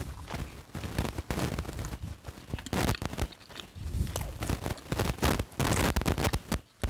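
Close-up chewing and crunching of crispy breaded fried chicken, with crackling as the crust is picked apart by hand; an irregular run of crunches, loudest about three seconds in and again near the end.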